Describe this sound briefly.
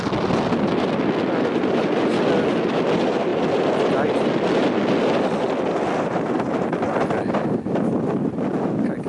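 Wind blowing across the camera's microphone on an exposed tower top: a loud, steady rushing noise that does not let up.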